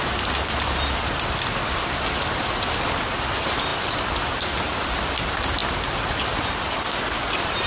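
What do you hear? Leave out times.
Night-time outdoor ambience: insects keep up a steady high trill, and a wood fire crackles with scattered sharp clicks.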